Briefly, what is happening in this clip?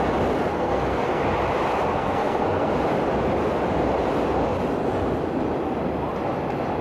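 Container freight train passing through without stopping.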